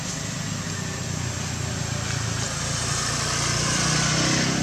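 An engine running steadily, growing louder over the second half.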